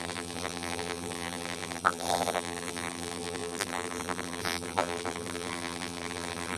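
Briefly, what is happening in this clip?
Komatsu hydraulic excavator's diesel engine running steadily under load as it digs into rock and soil. A few sharp knocks sound as the bucket works the rock, three of them clearly.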